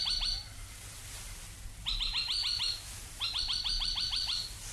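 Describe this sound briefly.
Spine-tailed logrunner (Australian logrunner) calling.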